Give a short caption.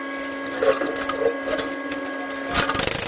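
Knocks, clanks and scrapes from steel beams being handled and fitted.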